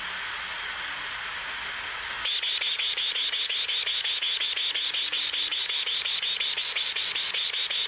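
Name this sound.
radio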